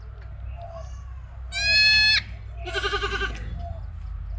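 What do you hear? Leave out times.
Goats bleating.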